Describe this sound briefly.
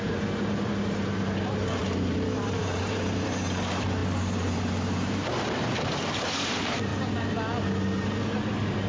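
Demolition excavator's diesel engine running steadily as it works its grapple.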